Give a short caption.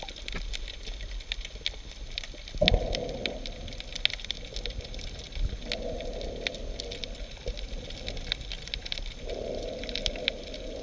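Muffled underwater sound through a camera's waterproof housing: water sloshing and rushing in uneven swells, with faint scattered crackling clicks.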